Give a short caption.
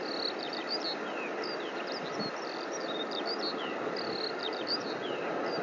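Distant Eurofighter Typhoon's twin jet engines, a steady rumble as the jet approaches, with many small birds chirping rapidly over it.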